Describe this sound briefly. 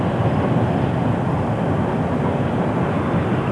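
Freight train's covered hoppers and tank cars rolling past: steady noise of steel wheels on the rails, slowly fading as the rear of the train moves away.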